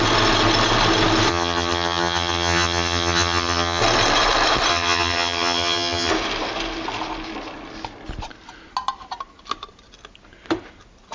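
Atlas metal lathe running with a steady whir, then switched off about five and a half seconds in and winding down over the next two seconds. After it stops come a few light metallic clicks and clinks as parts are handled.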